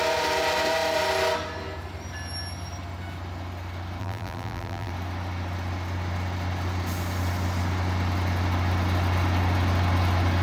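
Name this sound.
train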